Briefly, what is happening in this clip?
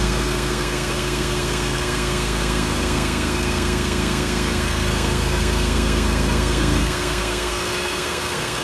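Industrial machinery running steadily and loudly, with a low hum underneath.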